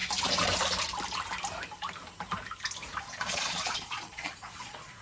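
Water trickling and dripping from a woven basket of grated sago pith into a tub of starchy water as the starch is washed out. The splashing is busiest in the first second and a half, then thins out.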